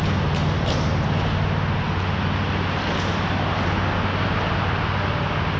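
Steady low hum with a rushing noise under it, with a few faint distant clicks from sticks and ball in a ball hockey game.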